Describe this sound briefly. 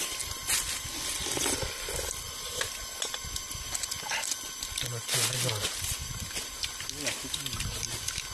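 Metal spoons clinking and scraping against metal pots and plates as several people eat, with low murmured voices now and then.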